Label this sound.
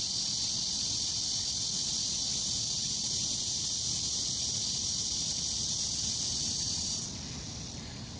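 cicada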